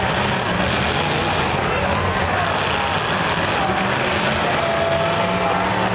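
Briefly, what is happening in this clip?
Engines of several demolition derby cars running and revving in the arena, their pitch repeatedly rising and falling as the cars rev, over a steady mixed din.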